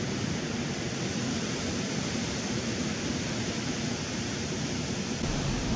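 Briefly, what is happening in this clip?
Ocean surf washing up a steep pebble beach, a steady rush of breaking and receding water.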